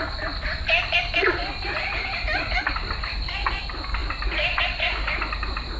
Fuyang Eco Park, Da'an District, Taipei City - Frogs chirping
in the Park, Frogs chirping